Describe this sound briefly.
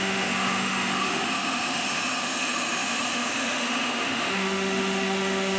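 CNC milling machine with an end mill cutting a pocket in a cast iron workpiece: steady spindle and cutting noise.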